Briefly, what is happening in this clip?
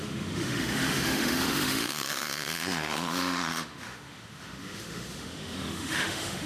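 Motocross dirt bike engines revving up and down as the bikes ride a dirt track.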